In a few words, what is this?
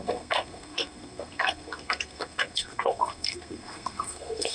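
chewing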